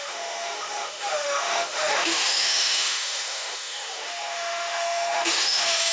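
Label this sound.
miter saw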